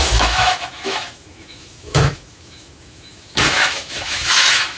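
Paper towels rustling as a rinsed piece of cured meat is patted dry on a plastic cutting board, starting about three and a half seconds in, after a single short knock about two seconds in. Running tap water fades out in the first second.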